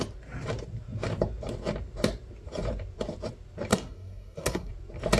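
Hand rivet-nut tool being unscrewed from a freshly crimped threaded insert: an irregular series of light metallic clicks and short scrapes, about one or two a second, as the tool's threaded mandrel is turned.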